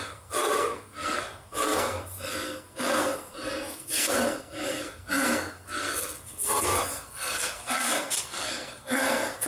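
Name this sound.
breathing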